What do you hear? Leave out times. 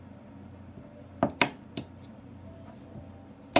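Switches and knobs on a Su-27's Block 480-I PAROL IFF control panel being worked by hand.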